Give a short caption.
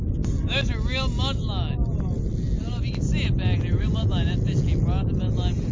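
Steady low rumble of wind buffeting the microphone on an open fishing boat on the water, with people's voices talking indistinctly over it.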